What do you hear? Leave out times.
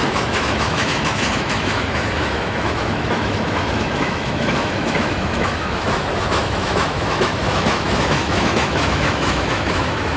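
Union Pacific train cars rolling slowly past at about 5 mph, the wheels clicking and clanking steadily over the rails.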